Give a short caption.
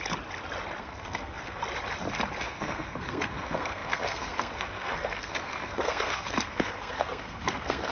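Sea water splashing and lapping close to the microphone, in irregular small splashes.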